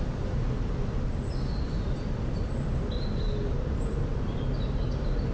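Steady low rumble of outdoor background noise, with faint, scattered high chirps from small birds.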